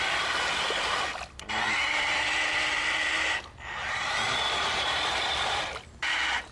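Electric motor and gearbox of a scale RC crawler truck whining under throttle while its wheels churn through deep mud. It comes in three long bursts with short pauses between them, then a brief blip near the end.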